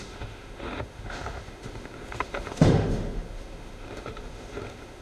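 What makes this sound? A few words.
body fall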